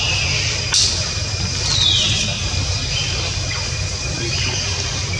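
High animal calls falling in pitch, three times, with a single sharp click about half a second in, over a steady low rumble.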